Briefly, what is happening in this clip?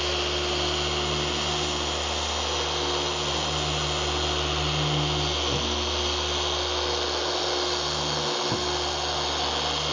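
Rupes electric polisher running steadily with a yellow foam finishing pad on automotive clear coat, its motor note dipping briefly a couple of times as the pad is worked across the panel.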